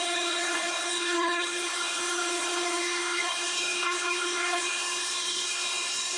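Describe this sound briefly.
Power drill running a hole saw that cuts through a plastic bucket: a steady, high motor whine with a scraping, rasping sound of the saw teeth in the plastic.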